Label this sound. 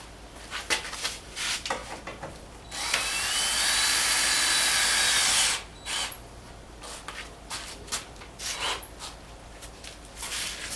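drill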